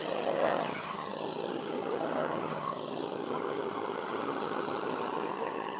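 Distant engine noise, a steady rumbling hiss that swells about half a second in and then settles.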